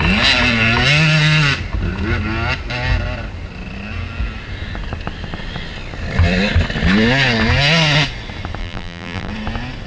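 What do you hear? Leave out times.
Enduro dirt bikes passing one after another, their engines revving up and down as they ride through.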